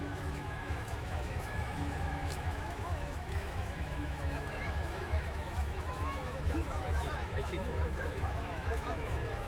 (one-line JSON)
{"title": "Ketagalan Boulevard, Taipei - Occasions on Election-related Activities", "date": "2011-12-10 10:10:00", "description": "Ketagalan Boulevard, Occasions on Election-related Activities, Rode NT4+Zoom H4n", "latitude": "25.04", "longitude": "121.52", "altitude": "13", "timezone": "Asia/Taipei"}